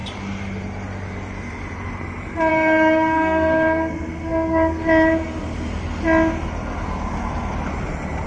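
Indian Railways train horn sounding from a train out of view: one long blast about two and a half seconds in, then a few short toots. A steady low rumble runs underneath.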